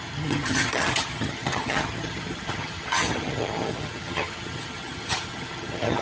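A paper flour bag crinkling as it is handled and folded, with a few knocks and clatters of kitchen handling, the sharpest about a second in.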